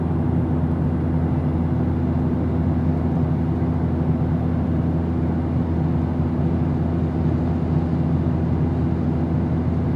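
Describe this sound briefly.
Steady drone of a jet airliner in flight, heard inside the cabin: a low hum with a few steady tones underneath, unchanging throughout.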